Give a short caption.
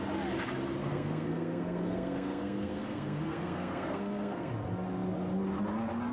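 Sports car engines revving and accelerating as one car after another pulls away.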